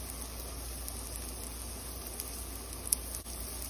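Pancake batter cooking in melted butter in a nonstick frying pan: a faint, steady sizzle, with one small click about three seconds in.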